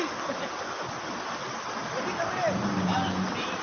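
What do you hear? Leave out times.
Floodwater splashing and sloshing as it is churned up in a flooded street.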